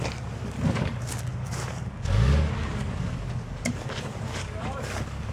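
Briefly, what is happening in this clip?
Jeep Cherokee XJ engine pulling at low revs as it crawls over rocks.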